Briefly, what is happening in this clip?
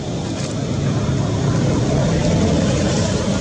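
A motor vehicle driving past.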